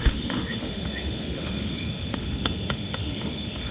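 Outdoor background of small birds chirping in short calls, over a steady high-pitched whine, with scattered light clicks and taps, the loudest about half a second in.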